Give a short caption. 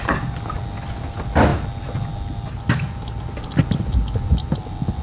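A person moving about in a quiet room: scattered faint knocks and clicks over a faint steady hum.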